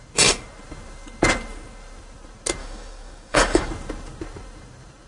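A few faint, separate clicks of computer keys and mouse buttons, roughly one a second, the loudest a little past halfway with a few lighter ticks after it.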